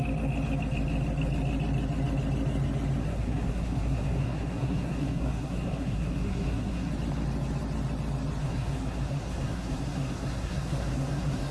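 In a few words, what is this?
truck engine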